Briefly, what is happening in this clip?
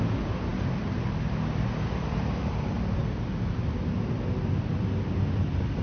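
Street traffic: engines of vehicles running and passing, their pitch rising and falling, over a steady low road rumble.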